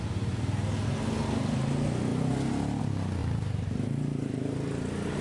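A motorcycle engine running steadily near idle, its pitch wavering slightly up and down.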